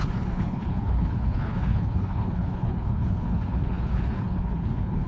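Wind buffeting the camera microphone, a steady low rumble with a few faint clicks.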